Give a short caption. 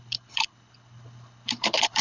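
Computer keyboard typing in short bursts of keystrokes with pauses between them.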